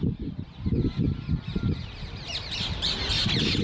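Birds squawking, a few calls at first and then many short, harsh calls overlapping from about two and a half seconds in, over irregular low rumbles.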